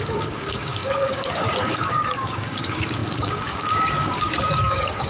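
Lake water lapping and trickling against a small boat's hull, with scattered small clicks and taps from fish and net being handled on the boat floor.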